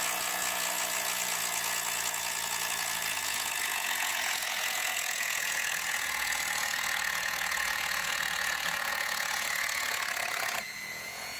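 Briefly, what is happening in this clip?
Makita cordless impact driver hammering a fastener home.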